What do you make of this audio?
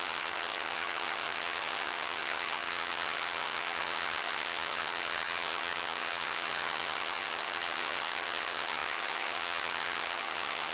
Soundscapes > Nature
WATRFall Urban Creek morning after rain
Urban creek flowing over rocks after a night of rain. Creek flowing to the left, mic pointed across and around 30 degrees to the left. It was a windy day so applied a HP Eq in iZotopeRX to remove noise and wind.